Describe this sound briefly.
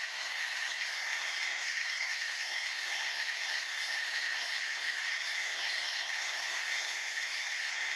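Electric circular saw cutting through a wooden plank: after a few light knocks.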